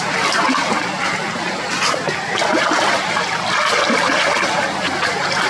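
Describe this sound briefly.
Shallow water splashing and sloshing as young macaques swim and scuffle in it, with many short splashes and drips one after another.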